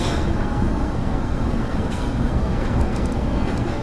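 Steady low rumble of restaurant table-grill extraction hoods, with a few light clinks of utensils.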